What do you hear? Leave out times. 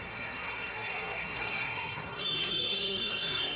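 Road traffic with car horns.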